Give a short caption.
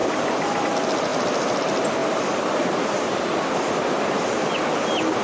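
Forest stream rushing over rocks in a small rapid, a steady, even roar of water.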